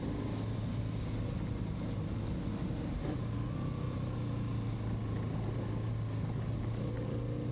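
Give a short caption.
Motorcycle engine running while riding.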